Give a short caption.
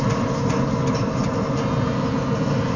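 Grill brush scraping back and forth across a pellet grill's cooking grate, in faint irregular strokes over a steady low rumble.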